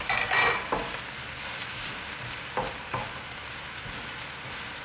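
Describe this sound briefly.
Chopped red onion, garlic, ginger and curry leaves sizzling steadily in oil in a frying pan as they are stirred with a silicone spatula.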